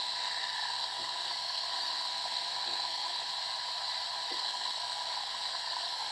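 Steady hiss with a thin, steady high whine running under it: the background noise of an old video recording's soundtrack, with nothing else happening.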